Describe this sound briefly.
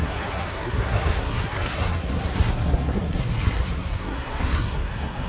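Strong wind buffeting the microphone, with choppy sea waves lapping and breaking in shallow water over a stony bottom.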